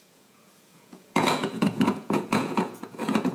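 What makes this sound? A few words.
moka pot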